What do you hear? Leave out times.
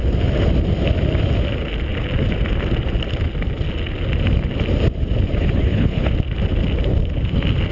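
Wind buffeting a GoPro HD's microphone on a mountain bike descending a gravel track, mixed with tyres crunching over the stones and the bike rattling over bumps.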